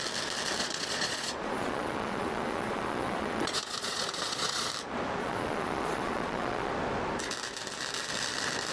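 Flux-core wire welder arc crackling three times, about one and a half seconds each, as short welds are laid on a steel-tube go-kart frame joint.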